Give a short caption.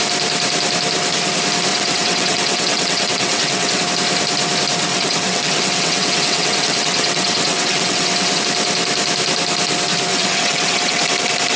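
Teletype ASR 33 printing program output: a steady motor hum under the fast, even chatter of the typing mechanism.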